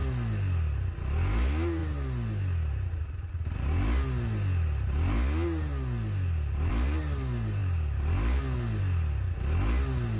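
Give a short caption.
KTM 250 Adventure's 249 cc single-cylinder DOHC engine idling steadily.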